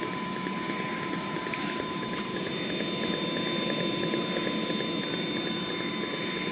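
Swagelok M200 orbital TIG welder running a test weld: a steady whir and hiss from the machine and weld head, with a thin, constant high whine over it.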